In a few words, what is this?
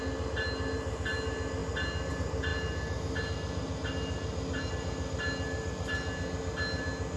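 diesel locomotive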